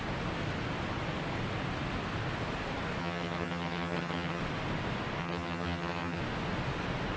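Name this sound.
dam spillway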